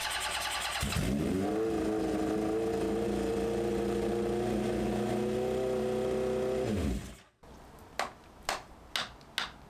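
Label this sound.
motorcycle engine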